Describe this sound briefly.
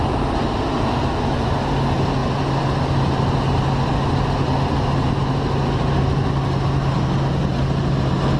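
Helicopter in cruise flight heard from inside the cabin: a loud, steady drone of engine, rotor and gearbox with a constant low hum.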